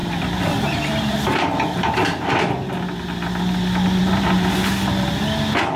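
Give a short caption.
Cat 320C excavator's diesel engine running with a steady hum.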